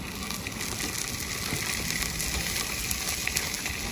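Steady sizzle of pork sausage browning in a pot, with soft wet squishing of hands working mustard into raw pork steaks in a steel bowl.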